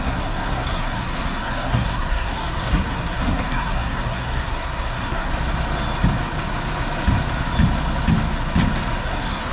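Heavily loaded lorry's diesel engine running slowly as it turns at full steering lock, with several short low thuds, the loudest three near the end, and faint short high beeps now and then.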